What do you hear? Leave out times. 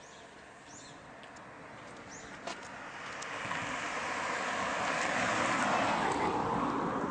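A car passing along the road.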